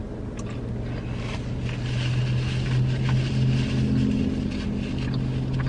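A vehicle's engine running with a steady low hum that grows louder midway and eases off near the end, with a few faint chewing clicks.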